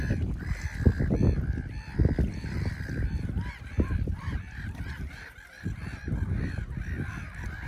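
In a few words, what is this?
waterbird flock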